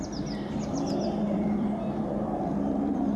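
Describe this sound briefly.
A distant Nissan 4x4's engine pulling steadily up a grassy slope, a low drone. Small birds chirp over it.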